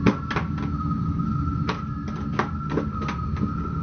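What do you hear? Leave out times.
Latches of a hard-shell trombone case snapping open and the case being handled, a run of sharp clicks.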